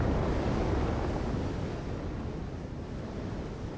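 Ocean surf: a steady rush of waves washing on a beach, easing slightly in level.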